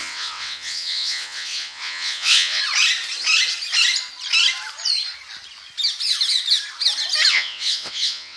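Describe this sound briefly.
A flock of parakeets squawking and chattering, with many short shrill calls overlapping without a break.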